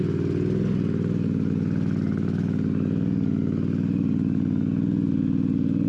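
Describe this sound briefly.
Can-Am Renegade XMR 1000's Rotax V-twin engine running through RJWC dual aftermarket exhaust pipes as the ATV rides through standing water, the engine note rising and falling with the throttle.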